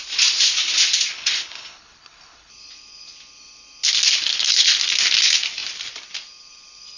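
Shredded cheese being scattered by hand over a dish: two spells of light rustling and crinkling, the second starting about three and a half seconds in and louder.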